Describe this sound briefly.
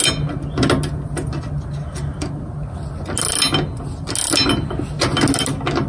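Ratchet wrench clicking in short bursts at uneven intervals as a bolt on a steel hitch bracket is tightened.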